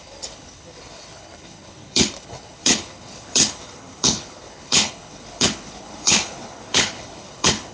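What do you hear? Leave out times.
Repeated chopping strikes of a blade hacking at undergrowth at ground level. Two single strikes come first.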